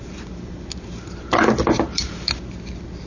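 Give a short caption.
Small metal parts of a tweezers' built-in LED light clicking and scraping as they are handled and fitted back together.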